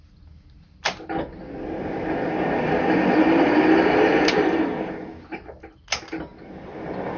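A lathe's lever-operated drum switch clicks and the VFD-driven spindle motor and gearbox ramp up with a rising whine. After another click about four and a half seconds in, they wind down, the switch clicks again, and they start ramping up once more near the end.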